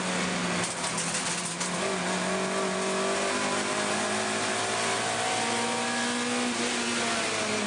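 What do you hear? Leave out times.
Saloon race car's engine heard from inside the cockpit, running hard at racing speed.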